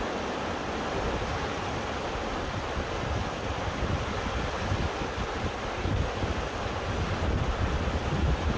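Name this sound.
rushing water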